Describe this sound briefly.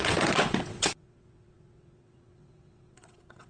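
Plastic pouch of hemp seeds crinkling loudly as it is handled and shaken over a jar, in two long stretches, after a few scattered light clicks and taps.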